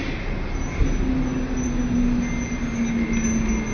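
City street ambience with a steady low hum that slowly drops in pitch, plus faint high ringing tones.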